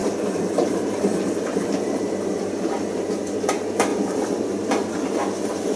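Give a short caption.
Siemens IQ1430 front-loading washing machine tumbling a full load of wet laundry during its easy care prewash, with a steady sloshing, swishing wash noise. Occasional sharp clicks sound as items knock against the drum.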